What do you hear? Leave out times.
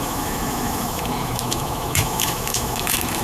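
Small plastic building bricks and wheel parts clicking and snapping together by hand.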